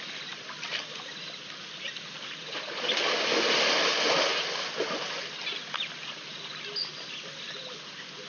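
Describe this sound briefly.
African elephants wallowing in wet mud.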